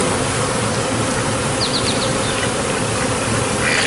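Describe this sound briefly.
Honey bees humming steadily around an opened hive, the colony's buzz from the exposed frames.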